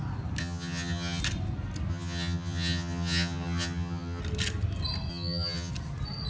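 Light clicks and taps of small plastic toy trucks being handled and set down on concrete and sand, scattered irregularly over a steady low rumble. A few faint high tones come in near the end.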